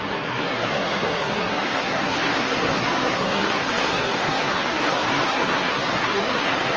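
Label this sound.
ocean surf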